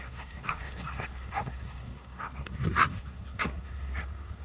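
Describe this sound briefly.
A collie and a golden retriever playing together, with panting and short, scattered play noises.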